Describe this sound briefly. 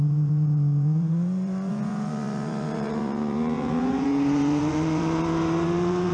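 Sport motorcycle engine heard from onboard at racing speed, revs climbing as it accelerates and falling away into corners.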